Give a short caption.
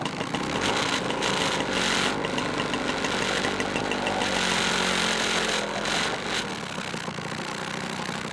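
Several two-stroke motor scooter engines idling together in a group, with louder stretches several times where riders rev them up.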